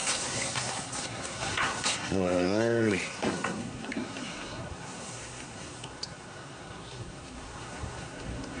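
Scattered light clinks and knocks of metal around a wet cast-iron engine block hanging on a chain. About two and a half seconds in comes one short wavering pitched sound, about a second long, which is the loudest thing heard.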